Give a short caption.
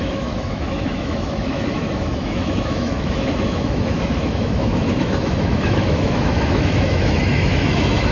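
Freight cars of a mixed manifest train rolling past at speed: a steady heavy rumble of steel wheels on rail, with rhythmic clacking over the rail joints.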